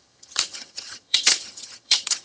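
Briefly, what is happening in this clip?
Slime being stretched and squeezed by hand, tearing and crackling with sharp little pops.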